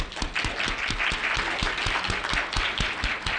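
Audience applauding in a lecture hall, many hands clapping at once and dying away near the end.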